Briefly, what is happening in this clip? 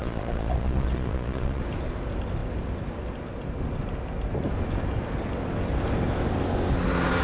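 City traffic rumble heard from a moving bicycle.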